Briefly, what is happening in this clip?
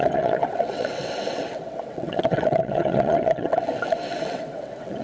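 Scuba diver breathing through a regulator underwater.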